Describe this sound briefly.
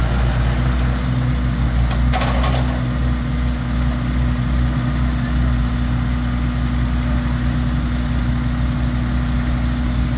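Heavy diesel construction machinery running steadily.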